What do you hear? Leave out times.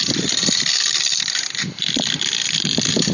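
Upright hand drench pump being worked in strokes, forcing liquid from a bucket through a hose into a calf's mouth: a rushing hiss with irregular knocks.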